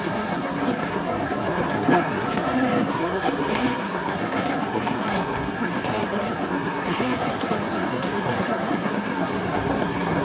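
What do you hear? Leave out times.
A machine running steadily with an even hum, with a few faint clicks.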